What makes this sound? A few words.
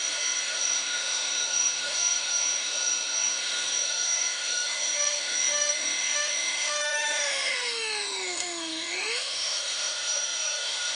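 multi-tool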